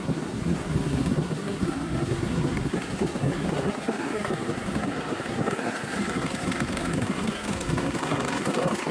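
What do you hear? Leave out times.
Superdong II high-speed passenger ferry passing close: its engines running under the rush and splash of its bow wave and wake, with wind buffeting the microphone.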